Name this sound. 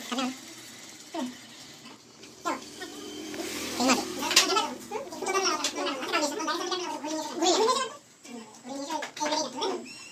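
speech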